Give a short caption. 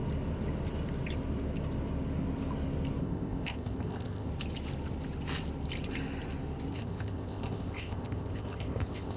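Water dripping and splashing lightly beside a small wooden boat, with scattered small clicks. A steady low hum runs underneath throughout.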